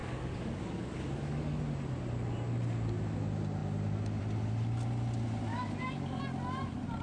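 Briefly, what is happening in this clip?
Car engines running nearby, their pitch wavering and rising as they rev or move off, with people talking in the background.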